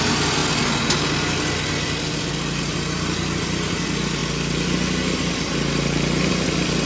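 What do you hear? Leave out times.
Cook's board edger running on a test run of its new carbide-tipped saw blades, cutting the bark edges off a slab as it feeds through.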